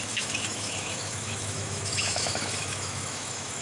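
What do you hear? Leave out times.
Crickets chirping in a steady, even pulse, with scattered light knocks and rubbing as a whole fish is handled on a wooden cutting board beside a cleaver.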